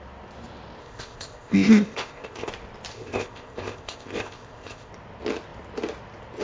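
A person chewing a snack close to the microphone: irregular small clicks and wet mouth noises, with a short low voiced sound about one and a half seconds in.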